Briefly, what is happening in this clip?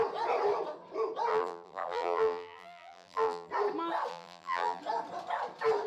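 A dog barking over and over in a long run of short pitched calls.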